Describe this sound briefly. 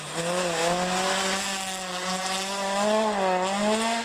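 Citroën C2 rally car at speed on a gravel stage. The engine rises in loudness as the car arrives, its pitch sweeping up and down with throttle and gear changes, over a hiss of tyres and gravel.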